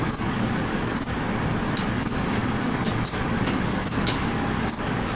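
A cricket chirping: short, high chirps repeating about once a second, with a few faint clicks alongside.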